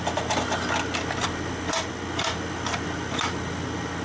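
Hard plastic parts of a toy Santa stair-climber clicking as the toy is handled: faint scattered ticks, then three sharp separate clicks in the second half, over a faint steady hum.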